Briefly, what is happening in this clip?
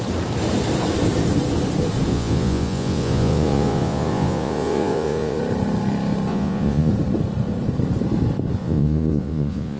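A motor vehicle going by on the road.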